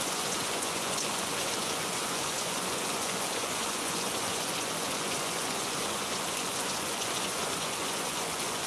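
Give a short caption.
Steady, soft rain falling on a surface.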